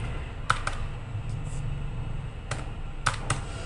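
Buttons of a Casio fx-570ES Plus scientific calculator being pressed one by one: a handful of faint, separate plastic key clicks as a sum is keyed in.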